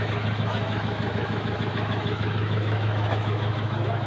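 Pickup truck engine idling close by: a steady low hum that holds level throughout.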